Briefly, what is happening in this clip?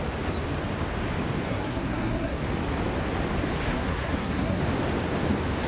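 Wind buffeting the microphone over a steady wash of waves and surf, with the low, steady drone of a large sportfishing yacht's engines underneath that grows louder at times.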